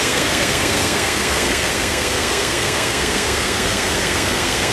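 Steady, even rushing noise inside a Sydney Trains K-set passenger carriage, with no change in level.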